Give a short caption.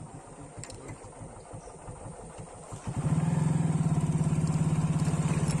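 Motorcycle engine running hard.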